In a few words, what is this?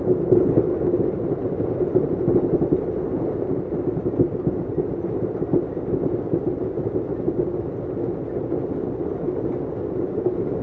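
hail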